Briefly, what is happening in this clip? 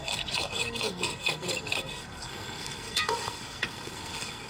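Chopping.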